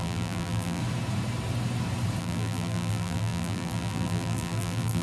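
A steady low machine hum, with one short knock near the end.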